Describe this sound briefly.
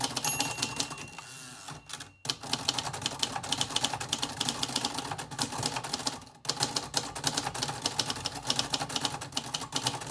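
Fast typing on a 1975 Royal Custom III manual portable typewriter: rapid key and typebar strikes in long runs, broken by short pauses.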